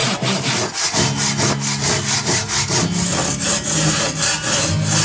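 Hand saw cutting through wood in quick, even strokes, about four a second.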